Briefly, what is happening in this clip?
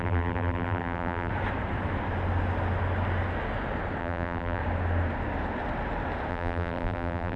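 Road traffic: car and truck engines running and passing by, over a steady background noise.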